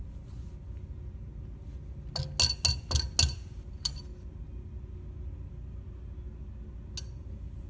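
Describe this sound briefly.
Sharp metal clinks, five or six in quick succession with a bright ring, as a steel square and a metal orthosis stirrup are handled against a bench vise.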